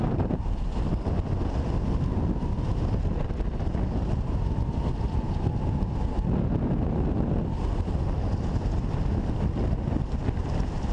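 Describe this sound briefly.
Wind buffeting a body-mounted camera's microphone during a descent under a parachute canopy: a loud, steady low rumble of air rushing past.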